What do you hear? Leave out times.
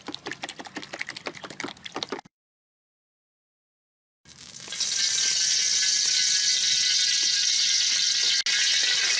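A wooden spoon beating eggs and red chilies in a large steel bowl.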